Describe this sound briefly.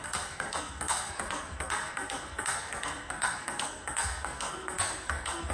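Table tennis ball in a steady, unbroken rally.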